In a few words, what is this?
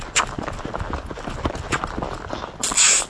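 horse hooves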